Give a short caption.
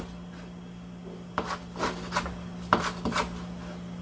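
Kitchen knife chopping Cheongyang green chili peppers on a wooden cutting board.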